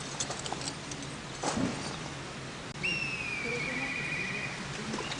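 Black kite calling twice, about three seconds apart. Each call is a high whistle that drops slightly and then breaks into a quavering trill. A single click comes about two seconds in.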